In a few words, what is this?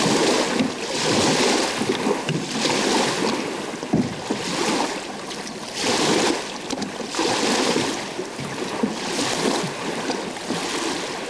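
waves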